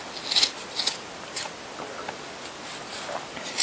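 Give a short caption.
Scissors snipping through the loops of a yarn pom-pom: short snips at irregular intervals, in small clusters.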